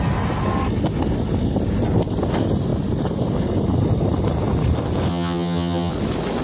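Off-road motorcycle running along a rough dirt trail, engine noise mixed with wind buffeting and jolts from the rutted ground.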